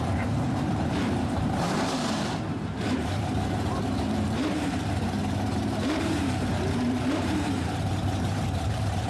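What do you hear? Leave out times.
Two drag-race cars idling loudly at the starting line.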